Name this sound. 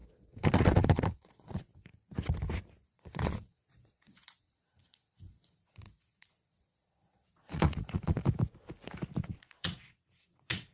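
thumps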